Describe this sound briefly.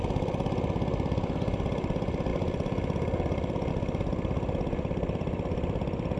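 Hangkai 12 hp outboard motor running steadily, driving the inflatable boat along.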